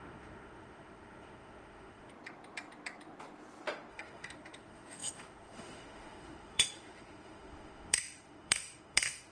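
Light clicks and taps of a Japanese plane blade being worked in its wooden block (kanna dai), then four sharp hammer taps on the plane and a duller knock near the end. The blade is being fitted because it still rocks on an uneven bed.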